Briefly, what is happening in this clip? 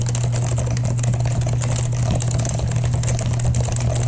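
Typing on a keeb.io Iris Rev. 3 split keyboard with waxboiled Alps SKCM Ivory switches, AEKII keycaps and an FR4 sandwich case.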